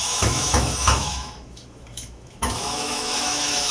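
Cordless electric screwdriver running as it tightens screws into the support bracket of a clothes dryer's drum. It runs in two bursts of about a second and a half each, the second starting about two and a half seconds in.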